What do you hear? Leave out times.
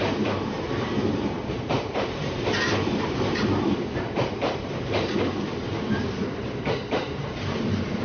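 E653 series electric train pulling out of a station and accelerating past.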